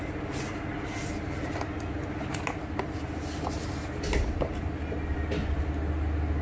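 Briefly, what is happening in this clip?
Hands handling a rigid cardboard phone box, with light taps, clicks and scrapes as the box parts are lifted and pulled apart.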